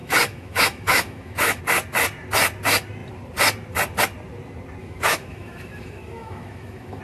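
Aerosol can of carburetor cleaner sprayed through its thin extension straw onto a spark plug to wash carbon off it: about a dozen short, separate spurts, each a fraction of a second. The spraying stops about four and a half seconds in.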